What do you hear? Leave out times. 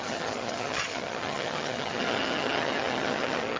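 Wheeled forestry harvester at work: its engine and hydraulics run steadily while the harvester head feeds, delims and saws through spruce stems.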